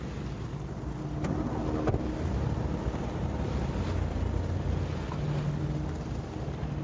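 Distant propeller engines of a water bomber aircraft droning steadily as it skims the lake to scoop water, with wind buffeting the microphone.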